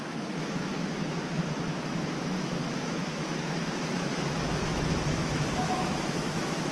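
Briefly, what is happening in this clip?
Waterfall rushing steadily, with water pouring down over boulders into a pool.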